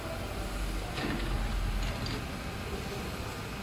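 Low mechanical rumble of an automatic cable coiler's arms being driven back to their start position, heaviest in the first half.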